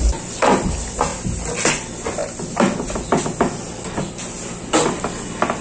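Large kitchen knife chopping raw chicken into pieces on a cutting board: irregular sharp knocks of the blade striking the board, about one every half second to a second.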